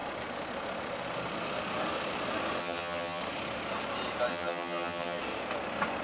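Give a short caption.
Steady street and traffic noise with faint voices in the background.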